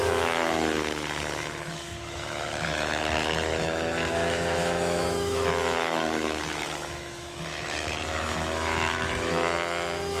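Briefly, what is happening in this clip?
XLpower Nimbus 550 electric RC helicopter flying 3D aerobatics: the spinning rotor blades and motor make a buzzing tone whose pitch keeps rising and falling as the heli flips, swoops and passes.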